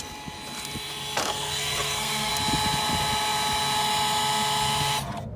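Electric parking brake motor on the rear brake caliper of an Audi A3 8V (MQB) running with a steady whine as it winds the caliper piston back to release the parking brake. The whine stops abruptly near the end, once the piston is fully wound back.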